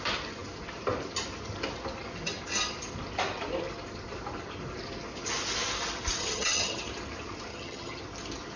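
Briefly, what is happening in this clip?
A utensil scraping and knocking against a karahi as the steamed, peeled tomatoes are mashed down, in scattered taps.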